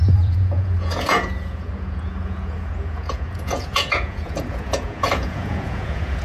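Sharp metal clanks and clinks of a steel locking pin and dozer blade extension being handled by hand, the loudest about a second in and two close together about four seconds in, over a steady low hum.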